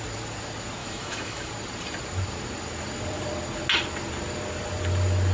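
Small clicks and handling sounds as the rear servo piston of a 47RE automatic transmission is pressed into its bore, its lip seal being worked in. A sharp click comes about three and a half seconds in and a louder one at the very end, over a low steady hum that swells for about a second near the end.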